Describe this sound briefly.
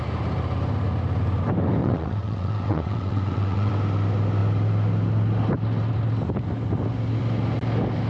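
Ducati Scrambler's L-twin engine running steadily under way, with wind buffeting the camera microphone and a few sharp knocks through the ride.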